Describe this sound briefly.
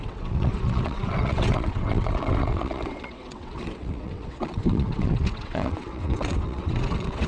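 An off-road wheelchair with an electric front-drive unit (Rehasense PAWS Tourer) rolling over a rough dirt trail. The frame rattles with frequent clicks and knocks over bumps. Wind buffets the microphone in rumbling gusts that swell and fade.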